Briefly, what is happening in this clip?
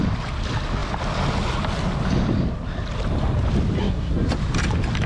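Wind buffeting the microphone aboard a sailboat under way, over the wash of water along the hull.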